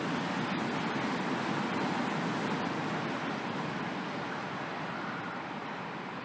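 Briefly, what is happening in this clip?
Ambient, noise-like soundscape accompanying a contemporary dance, a steady rushing wash with faint held tones.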